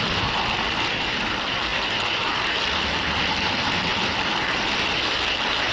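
HO-scale model train rolling along the track, heard from on board: a steady running noise of metal wheels on the rails and the small motor, with a hissing edge and low rumble.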